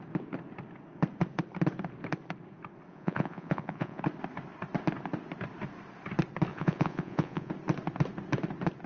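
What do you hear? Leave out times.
Aerial fireworks display.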